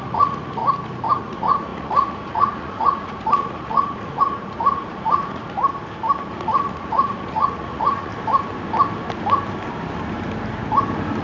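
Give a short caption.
White-breasted waterhen calling.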